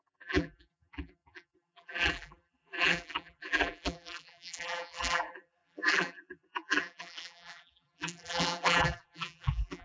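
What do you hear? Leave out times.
A #3, 6 mm carving gouge pushed by hand through mahogany, paring off a corner to round it: a series of short, irregular crisp slicing cuts with brief pauses between.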